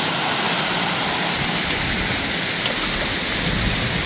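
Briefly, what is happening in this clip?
Shallow creek water running steadily over small sandstone ledge cascades, a continuous even rush with a few faint ticks.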